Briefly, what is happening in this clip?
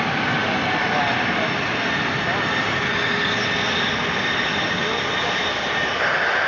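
Rolls-Royce Trent 700 turbofans of an Airbus A330-300 running at taxi power.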